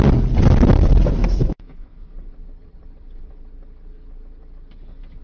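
Dashcam audio of a moving car: loud rushing wind and road noise for under two seconds, then an abrupt cut to a quieter car cabin with a steady low hum and a few faint clicks.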